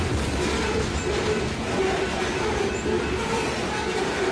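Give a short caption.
Loaded coal hopper cars rolling past at close range: a steady rumble of steel wheels on rail, with an on-and-off squeal from the wheels.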